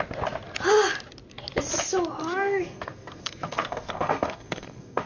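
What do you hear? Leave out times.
Handling noise from a phone camera being repositioned and fiddled with: an irregular run of clicks, taps and knocks.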